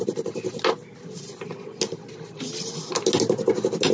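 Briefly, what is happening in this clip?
Wooden rolling pin rolling paratha dough out on a hard countertop: sharp clicks and knocks of the pin on the counter, some coming in quick clusters.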